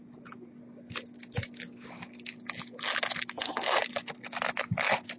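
A Topps Chrome trading-card pack's foil wrapper being torn open and crinkled by hand: scattered crackles that come in louder, denser bursts from about two and a half seconds in.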